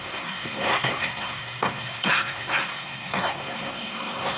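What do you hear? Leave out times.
Metal spatula scraping and clanking against a metal pot while stirring spinach and minced meat frying in oil, over a steady sizzle. The water has cooked off and the dish is being fried dry in its oil, the last stage before it is ready.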